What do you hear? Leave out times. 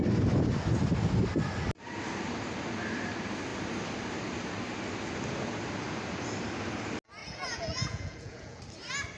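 Steady background hubbub of voices.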